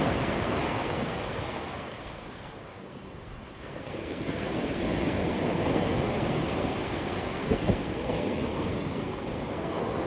大鳥村, Dawu Township - In the beach
Sound of the waves, In the beach, The weather is very hot
Zoom H2n MS +XY
5 September 2014, 16:37